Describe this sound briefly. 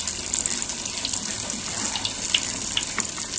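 Corn fritter batter frying in hot oil: a steady sizzle with scattered little pops.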